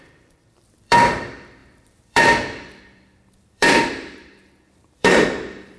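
Hammer striking a rusted rear brake rotor to break it free from the hub: six blows, roughly one every second and a half, each leaving the rotor ringing as it dies away.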